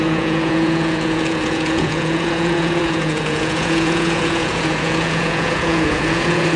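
Concrete mixer truck running steadily while it drives its rear-mounted conveyor belt, which carries concrete down the spout into the trench: a constant machine hum with a held tone that wavers slightly.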